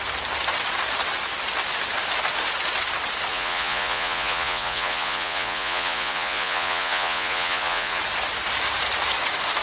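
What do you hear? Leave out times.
Steady rain falling, an even hiss of drops that keeps a constant level throughout.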